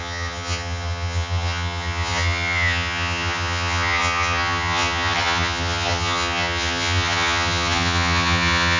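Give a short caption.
Hand pruning shears snipping apricot twigs, a few sharp clicks spread apart.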